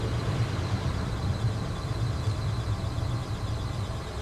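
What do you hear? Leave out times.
Car cabin noise while driving: a steady low engine hum and road noise that fade gradually as the car slows for a red light.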